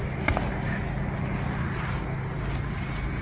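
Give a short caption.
A golf club striking a ball off the tee.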